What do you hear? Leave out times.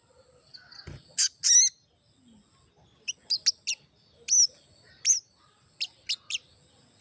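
A caged sogon, a sunbird, giving sharp, high 'cuit cuit' chirps in quick bursts, with short pauses between the runs.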